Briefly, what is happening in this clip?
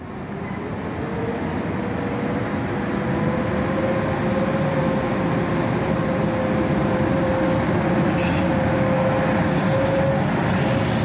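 EP09 electric locomotive pulling a passenger train out of the station.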